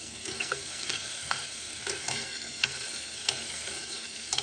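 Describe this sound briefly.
Sliced onions sizzling in a little hot oil in a pot as they are sautéed to caramelize, with a metal spoon scraping and tapping against the pot as they are stirred.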